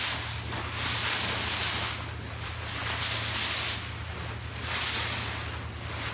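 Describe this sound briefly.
Wind buffeting the microphone and water rushing and splashing along the hull of a boat under way, over the steady low drone of the boat's engine.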